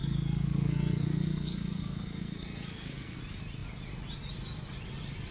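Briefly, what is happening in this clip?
Many songbirds chirping and trilling over one another, against a steady low background rumble.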